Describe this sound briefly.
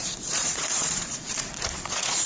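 Plastic courier mailer bag crinkling and rustling as it is handled.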